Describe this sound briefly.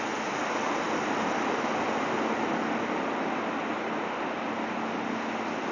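Steady rush of water and spray from a boat running over the ocean, with a faint steady engine hum underneath.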